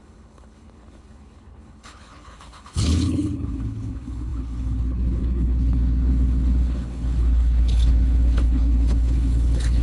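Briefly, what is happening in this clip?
2019 Dodge Charger R/T's 5.7-litre HEMI V8 remote-started from the key fob.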